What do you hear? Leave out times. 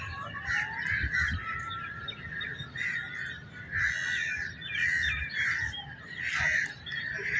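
Many birds calling and chattering, a dense run of short calls without a break, with a few soft low thumps among them.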